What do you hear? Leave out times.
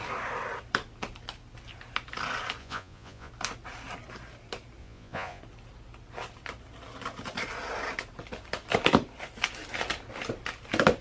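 A cardboard shipping box being opened by hand: a hobby knife slitting the packing tape, cardboard flaps scraping as they are pulled back, and crumpled kraft packing paper rustling, with scattered clicks and knocks.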